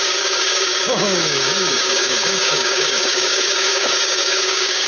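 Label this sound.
game feeder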